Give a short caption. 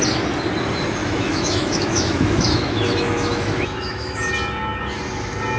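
Outdoor ambience.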